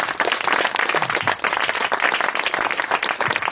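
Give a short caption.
Small audience applauding.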